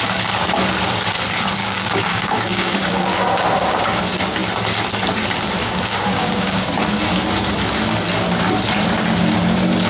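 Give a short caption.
Hot oil sizzling as curry leaves, garlic cloves and chana dal fry in a pan, with many small pops and crackles, while a spatula stirs them.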